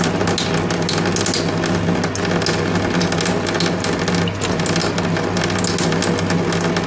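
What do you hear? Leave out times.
Thin stream of tap water splashing into a steel sink, broken up into irregular ticks and patters as a cat paws through it, over a steady low hum.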